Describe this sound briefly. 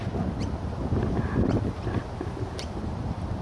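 Outdoor ambience.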